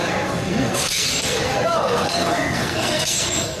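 Gym hall background: faint distant voices, with two sharp clicks or knocks, one about a second in and another just past three seconds.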